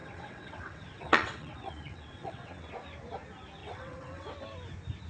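Chickens clucking, with many short high chirps and calls, and one sharp knock about a second in.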